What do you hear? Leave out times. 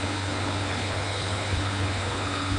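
Cordless battery-powered pressure washer running steadily, its pump hum under the hiss of the water jet spraying onto a rug.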